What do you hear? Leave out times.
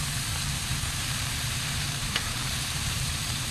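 Food sizzling as it fries on a hot cooking surface, over a steady low hum.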